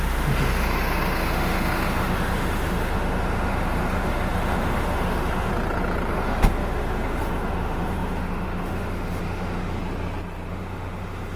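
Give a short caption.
Fiat 880 tractor's diesel engine running steadily as it pulls a plough, a low even drone.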